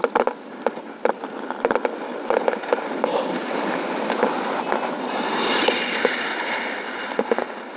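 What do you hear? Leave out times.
Wind rushing over the camera in paraglider flight, with irregular sharp cracks and pops coming in clusters.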